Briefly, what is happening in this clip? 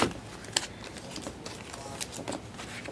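Panini Prizm basketball cards being slid one by one off a stack in the hand: faint, irregular flicks and clicks of card against card, about a dozen of them.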